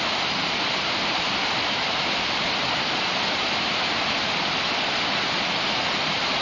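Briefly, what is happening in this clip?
River waterfall pouring steadily into the pool below, an even, unbroken sound of falling water from a cascade fed by the rains.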